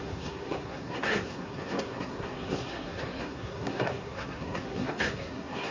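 Felt-tip pen writing on paper: faint, short scratchy strokes at irregular intervals as letters are drawn.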